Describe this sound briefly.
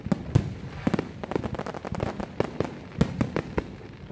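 Fireworks display.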